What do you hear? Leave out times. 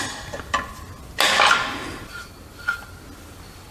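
Metal hand tools clinking and clanking against metal under a truck: several sharp, irregular metallic knocks, each with a brief ring, with quiet gaps between them.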